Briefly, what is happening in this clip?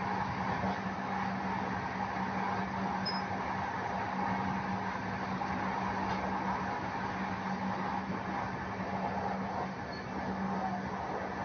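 Express passenger train running steadily at speed: the even rush and rumble of the coach and its wheels on the rails, under a steady low hum.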